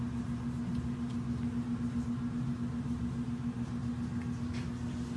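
Steady mechanical hum with a constant low tone over a low rumble, with a few faint clicks.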